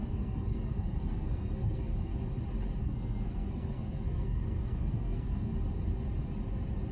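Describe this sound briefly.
Steady low rumble inside the cabin of a JetBlue Airbus A321 taxiing, its IAE V2500 engines running at taxi power, with a faint steady hum over the rumble.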